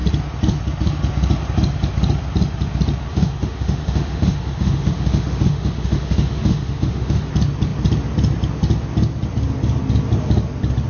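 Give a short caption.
Buell motorcycle's V-twin engine idling steadily, with a fast pulsing exhaust beat.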